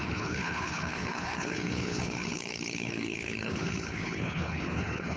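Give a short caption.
A steady engine drone.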